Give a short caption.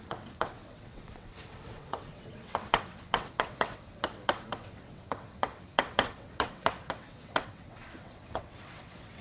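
Chalk writing on a blackboard: a string of sharp, irregular taps and clicks as letters and numbers are written, with a short pause between strokes.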